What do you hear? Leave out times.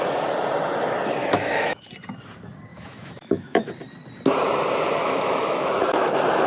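Handheld butane torch hissing steadily as its flame scorches the edges of a cut pine gear.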